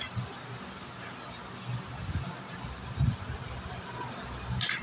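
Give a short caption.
Crickets chirping steadily in the background.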